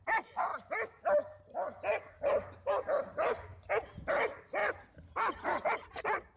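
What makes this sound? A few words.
dog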